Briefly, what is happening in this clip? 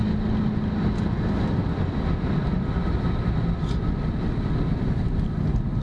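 Mercedes car driving on a wet road, heard from inside the cabin: a steady low drone of engine and tyre noise.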